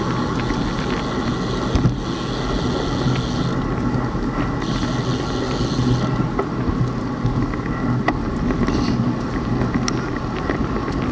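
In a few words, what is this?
vehicle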